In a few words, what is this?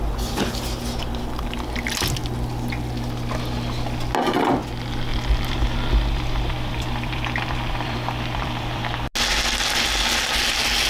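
frying meat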